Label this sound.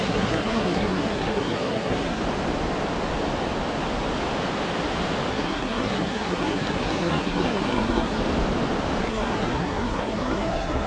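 ocean waves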